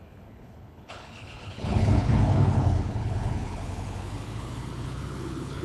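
Porsche sports car engine starting: a cranking sound about a second in, catching with a loud rev flare about two seconds in, then settling to a steady idle.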